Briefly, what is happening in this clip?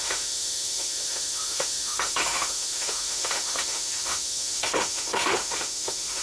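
Plastic cassette tape cases clicking and clacking as they are taken from a cardboard box and set onto wooden shelves, with scattered sharp knocks throughout.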